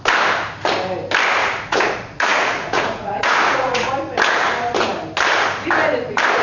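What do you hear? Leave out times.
Flamenco palmas.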